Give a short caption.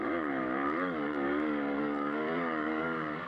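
2014 Honda CRF 250's four-stroke single-cylinder engine racing, revving up and backing off in repeated surges of rising and falling pitch as the bike accelerates out of corners, heard close up from the rider's onboard camera.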